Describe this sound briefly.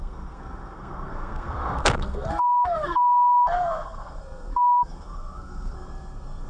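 Steady engine and road rumble from a car, with an emergency vehicle's siren wailing, slowly rising and falling.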